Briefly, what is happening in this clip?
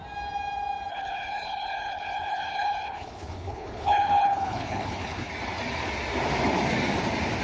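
A locomotive horn sounds in long blasts.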